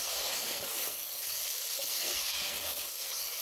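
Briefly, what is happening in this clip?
Smoked beef and onions sizzling as they fry in an aluminium pot. A wooden spatula stirring them scrapes and knocks against the pot in short, irregular strokes.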